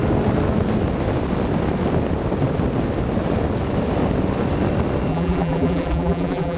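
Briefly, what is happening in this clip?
Steady wind buffeting on the microphone of a vehicle moving at road speed, with engine and road noise running underneath.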